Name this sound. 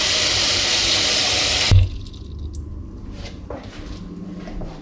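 water tap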